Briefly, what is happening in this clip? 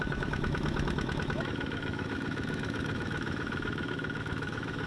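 Single-cylinder diesel engines of two-wheel walking tractors running with an even, rapid chugging as the tractors labour to pull through deep mud.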